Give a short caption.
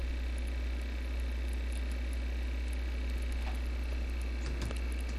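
Low steady hum and faint hiss of a recording setup with no voice.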